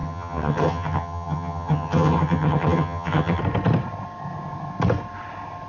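Computer keyboard typing in quick runs of keystrokes, with two louder single clicks, one about half a second in and one near the end, over a faint steady hum.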